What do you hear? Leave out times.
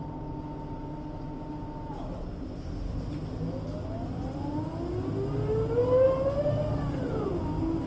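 MAN NL 283 city bus driving.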